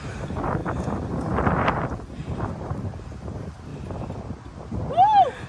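Wind buffeting the microphone in uneven gusts, loudest in the first half. A short voiced exclamation comes just before the end.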